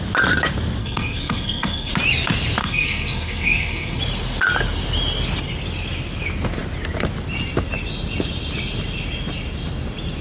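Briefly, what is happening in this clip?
Fresh wood being chopped and split with a blade.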